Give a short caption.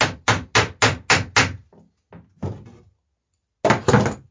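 A hammer peening over rivets in the lapped planks of a wooden dory.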